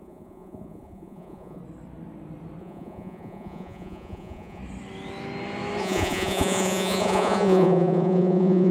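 Ford Fiesta R5 rally car's turbocharged 1.6-litre four-cylinder engine approaching at full speed, growing louder, then passing about 7.5 seconds in with a drop in pitch and holding a loud, steady note as it goes away.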